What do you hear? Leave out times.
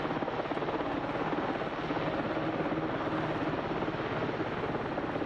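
A UH-60J search-and-rescue helicopter's rotors and twin turboshaft engines running at a steady, even level.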